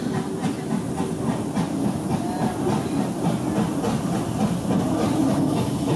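Small steam tank locomotive No 3 Twizell passing at close range with steam hissing. Its train of wooden coaches follows, running and clicking on the rails, and the sound gets louder as the coaches go by.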